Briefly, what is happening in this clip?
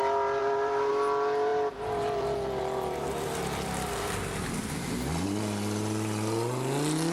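Lamborghini Diablo SV's V12 with an X-pipe exhaust launching from a standing start in a drag run. The revs climb steeply.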